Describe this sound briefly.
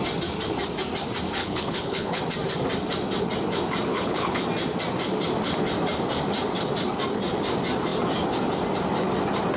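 Hunslet 0-4-0 saddle tank narrow-gauge steam locomotive chuffing steadily as it works past.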